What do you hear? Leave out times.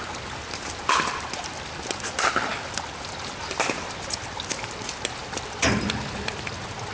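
A pickleball rally.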